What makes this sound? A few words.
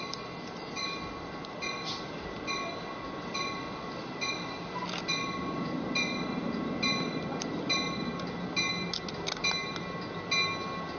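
train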